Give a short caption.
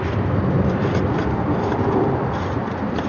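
Oil filter cartridge housing being screwed onto the engine by hand: a few faint clicks and light scraping over a steady low background hum.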